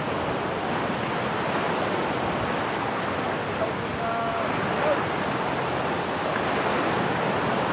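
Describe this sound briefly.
Steady rushing noise of wind and surf along the shore, with faint snatches of voices a few times.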